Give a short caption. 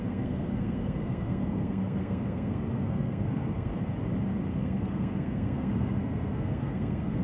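Airbus A319 cabin noise on final approach: engines and rushing air heard from a window seat beside the engine, a steady rumble with a constant low hum and a thin high whine.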